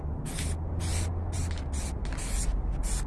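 Aerosol spray can of black primer hissing in short repeated bursts, about two or three a second, as paint is sprayed on.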